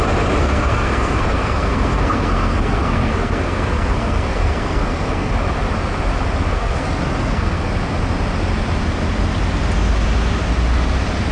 Sound effects > Vehicles
250617 172732 FR Tram passing by
Tram / short train passing by. (Take 2) Tramway passing from left to right, between Brimborion station and Musée de Sèvres station, on the T2 line, travelling through the western suburbs of Paris, France. In the background, traffic from the surrounding city. Recorded in June 2025 with a Zoom H5studio (built-in XY microphones). Fade in/out applied in Audacity.
ambience, atmosphere, city, field-recording, France, passing, public-transportation, rail, railway, Sevres, soundscape, suburban, town, traffic, train, tram, tramway, urban, wheels